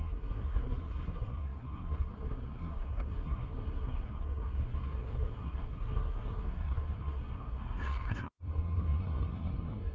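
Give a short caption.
Wind buffeting the microphone while riding a motor scooter, with the engine running underneath.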